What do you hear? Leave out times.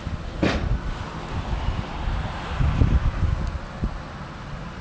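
Pickup truck engine revving up and down as the truck climbs onto a tilt-bed trailer's bed. A few sharp knocks.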